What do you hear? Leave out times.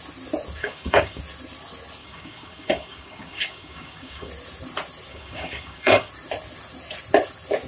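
A steel spoon knocking and scraping against a plastic mixing bowl as grated coconut and spices are stirred together, in short irregular clicks.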